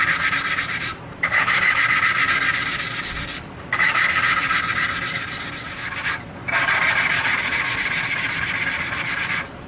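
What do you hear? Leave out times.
A valve in a Kohler K181 flathead block being hand-lapped into its seat with a suction-cup lapping stick spun back and forth between the palms.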